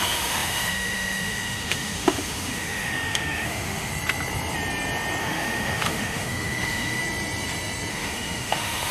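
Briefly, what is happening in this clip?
Electric hydraulic pumps and motors of model RC excavators whining as they dig and load dirt. The whine holds at a few high pitches that shift and waver as the machines work, broken by a few sharp clicks.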